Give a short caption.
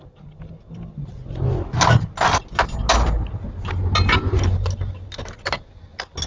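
Metal parts and hand tools clinking and knocking as a Honda CD70 engine is assembled by hand.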